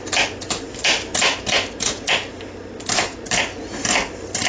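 Small kitchen knife chopping celery on a cutting board: quick, even strikes of the blade through the stalk onto the board, about three a second, with a short pause about halfway through.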